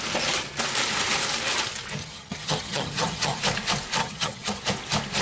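Water rushing steadily into a stainless steel bowl in a sink, then a bunch of garlic chives plunged up and down in the water, splashing rhythmically about three times a second to shake soil from the roots.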